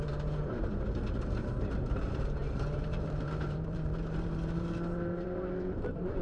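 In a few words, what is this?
rally car engine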